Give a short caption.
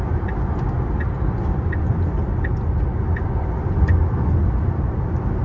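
Road and tyre noise inside a Tesla's cabin at highway speed: a steady low rumble.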